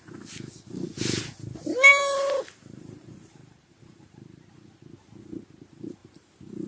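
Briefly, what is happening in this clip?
Domestic cat purring steadily while being stroked, with a few rustles of handling.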